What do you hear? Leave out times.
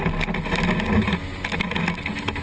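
Outboard-powered flat-bottom boat running, with a steady low engine hum under loud rushing and splashing water at the waterline.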